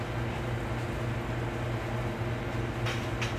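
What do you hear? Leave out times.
Commercial kitchen line at work: food frying on a flat-top griddle and in pans, with a steady machine hum and metal utensils clinking against pans now and then.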